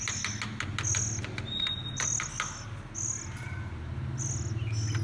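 Oriental magpie-robin nestlings begging for food with short, high-pitched calls repeated about once a second, over a run of sharp clicks in the first two to three seconds.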